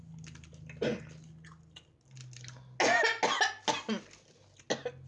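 A person coughing: one cough about half a second in, a loud fit of several coughs around two and a half to three and a half seconds in, and two more short coughs near the end.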